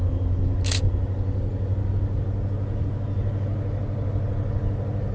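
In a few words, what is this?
diesel locomotive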